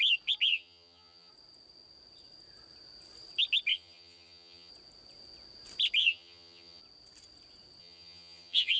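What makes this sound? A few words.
bulbul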